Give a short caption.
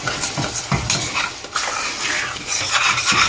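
Metal spoon stirring and scraping a thick onion-tomato curry paste around a stainless steel saucepan, with small clicks of spoon against pan and the spices frying in the oil.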